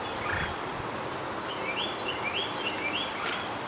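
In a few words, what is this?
footsteps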